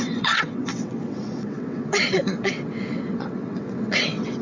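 A man's short grunts and mouth noises while eating a chocolate-dipped ice cream cone: three brief bursts, the loudest near the start, over a steady low hum.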